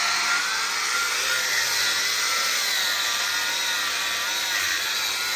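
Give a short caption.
Angle grinder grinding the steel armour hull of a tank, its pitch wavering as the disc bites under load.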